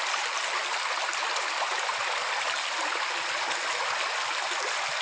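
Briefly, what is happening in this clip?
Small shallow brook babbling steadily over branches and logs, an even rushing and trickling of water.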